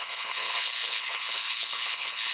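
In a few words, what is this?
tattoo machine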